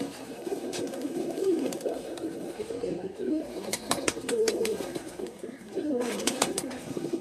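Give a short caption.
A flock of teddy pigeons cooing together, many overlapping coos running on without a break, with a few brief sharp clatters now and then.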